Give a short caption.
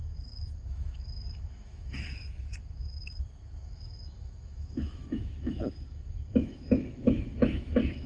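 Long-tailed macaque eating a ripe mango: scattered bites early on.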